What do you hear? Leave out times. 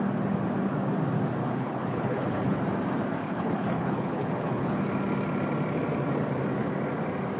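City street traffic.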